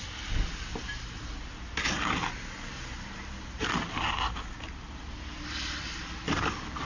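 Hand-mixing of wet cement mortar with marble grit in a plastic bucket: a metal rod and trowel scraping through the mix in a few separate strokes, with one sharp knock against the bucket about halfway through.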